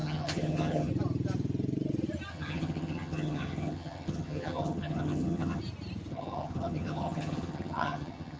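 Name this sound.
engine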